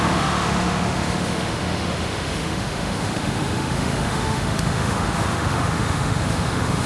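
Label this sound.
motor vehicle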